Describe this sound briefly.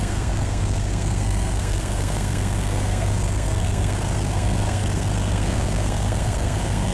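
Cessna 172's piston engine and propeller running steadily in flight, heard inside the cabin with air rushing past and a strong low hum.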